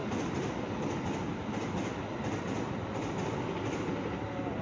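Argo Parahyangan express train's passenger coaches passing at speed, a loud steady rush with a rhythmic clatter of wheels over the rail joints. The noise eases off right at the end as the last coach goes by.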